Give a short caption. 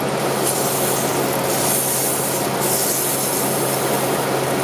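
Butter sizzling and hissing steadily as a heated knife melts its way through the block.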